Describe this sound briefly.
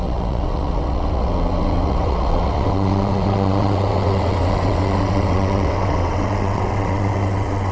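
Scag Cheetah zero-turn riding mower running under load with its blades cutting grass: a steady engine drone that swells and eases gently as the mower circles the lawn.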